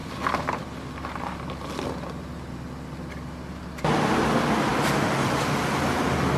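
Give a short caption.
A car driving.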